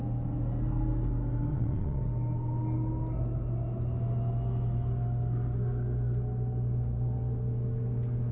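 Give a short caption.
JR Kyushu 813 series electric train accelerating away from a station.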